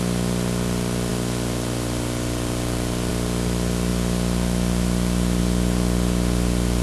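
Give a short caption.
Steady low electrical hum with several overtones over a light, even hiss: the background noise of a VHS tape playing a silent stretch.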